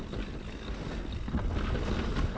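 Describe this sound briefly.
Canyon Sender downhill mountain bike rolling fast down a dirt and stone singletrail.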